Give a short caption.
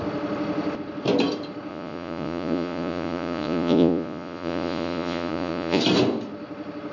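DAF combination jet-vac tanker running steadily with a humming drone.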